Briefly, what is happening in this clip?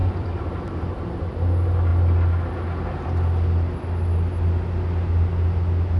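A steady low rumble that swells and fades in loudness, with no clear pitched note.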